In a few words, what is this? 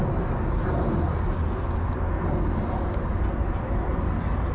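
ambient rumble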